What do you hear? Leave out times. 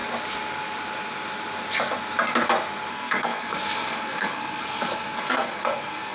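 Wooden spoon stirring a spice and onion mixture in a stainless steel pot, knocking and scraping against the sides at irregular intervals, over a steady hiss.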